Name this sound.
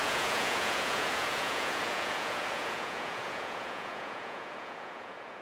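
rushing noise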